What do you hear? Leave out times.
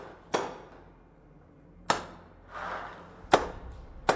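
Paintball markers firing.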